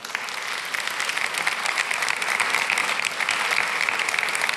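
Audience applauding, the clapping swelling over about the first second and then holding steady.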